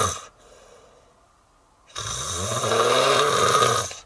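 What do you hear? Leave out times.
A person snoring.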